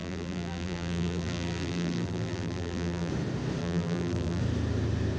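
A motor vehicle's engine running with a steady low hum, growing gradually louder.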